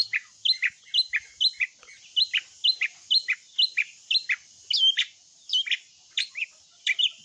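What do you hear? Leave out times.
Long-tailed shrike (cendet) calling.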